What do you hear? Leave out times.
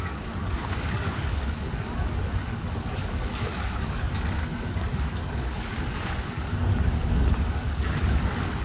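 Wind rumbling on the microphone over small waves splashing and lapping against a concrete boat ramp and around a pickup truck backed into the water.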